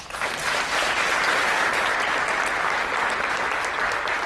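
Audience applauding, a dense patter of many hands clapping that swells up within the first half-second and then holds steady.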